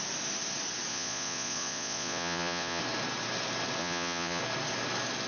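Angle grinder grinding the end of a steel pipe, a steady high hiss, giving way partway through to the crackling hiss of arc welding on the pipe.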